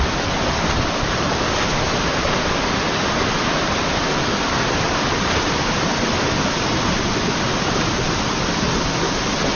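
Steady rush of a waterfall, an even sound of falling water at a constant level.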